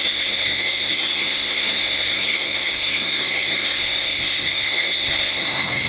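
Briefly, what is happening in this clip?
Handheld gas torch burning with a steady hiss as it heats soldered copper joints to sweat out the old zone valve.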